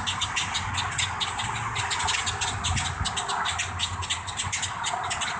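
A flock of grackles giving sharp, rapid, overlapping chack calls, a steady stream of clicks, the agitated calling of birds mobbing a person. Under them runs a steady low hum of highway traffic.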